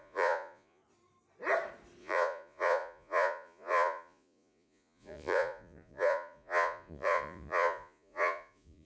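Belgian Malinois barking at a cat: about a dozen loud barks in three quick runs, with short pauses about a second in and about halfway through.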